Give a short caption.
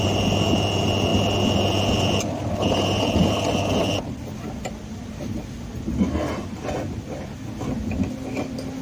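Bench drill press running with a steady hum and high whine as the bit drills through a steel knife blank.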